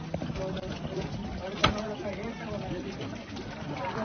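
Indistinct voices talking in the background, with one sharp click or knock a little under two seconds in.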